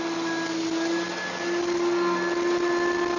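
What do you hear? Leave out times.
Upright XL Pro Plus vacuum cleaner running on carpet, a steady motor whine with rushing air, as it sucks up clumps of fluff in a mess test.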